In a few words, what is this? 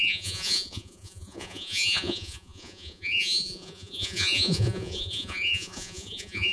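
chewing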